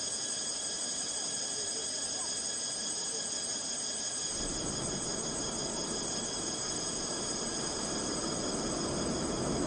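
Long March 4B rocket's hypergolic first-stage engines at ignition and liftoff: a steady roar that deepens and grows louder from about four and a half seconds in, as the rocket rises off the pad.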